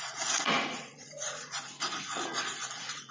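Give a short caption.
Fork beating instant coffee, sugar and warm water into a thick paste in a glass: rapid scraping and tapping against the glass.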